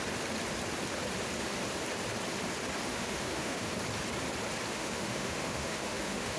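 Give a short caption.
A shallow, rocky mountain stream running over boulders and small cascades: a steady rush of water.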